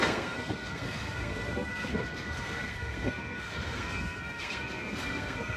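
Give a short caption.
Freight cars (open gondolas and covered hoppers) rolling steadily past, with a constant rumble of wheels on rail, a few sharp clanks from the wheels and couplings.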